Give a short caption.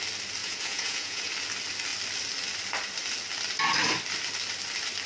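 Steamed rice and onion tadka frying gently in oil in a metal kadhai, a steady sizzling hiss.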